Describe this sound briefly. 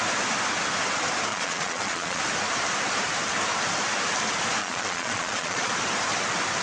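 Steady, even hiss with no distinct events, holding the same level throughout.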